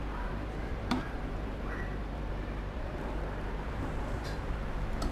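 Steady low hum and background noise, with two light clinks, about half a second in and near the end, as a slotted steel spatula knocks against the pot and the plate while lifting out syrup-soaked gujiyas.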